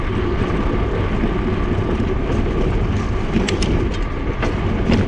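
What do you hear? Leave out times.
Wind rushing over an action camera's microphone during a downhill bicycle ride, mixed with tyre noise on asphalt. A faint steady whine runs underneath, with scattered small clicks and rattles.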